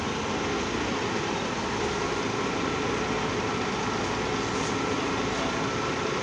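Fire brigade turntable ladder truck's engine running steadily, as it does while powering the deployed aerial ladder.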